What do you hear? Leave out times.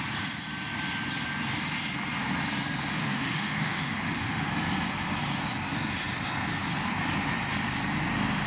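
Eurocopter EC135 P2 helicopter running on the ground with its main rotor turning: a steady, loud din of its twin turboshaft engines, rotor and Fenestron tail fan, with a thin turbine whine sliding slowly lower.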